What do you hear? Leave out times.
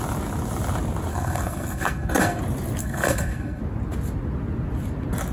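Skateboard clacking on pavement: a small knock.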